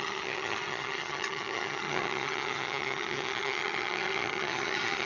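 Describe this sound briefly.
Small steam locomotive standing with steam up, a steady hiss with a constant hum running through it and a few faint ticks.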